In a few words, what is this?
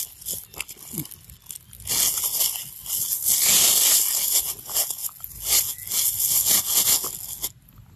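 crunching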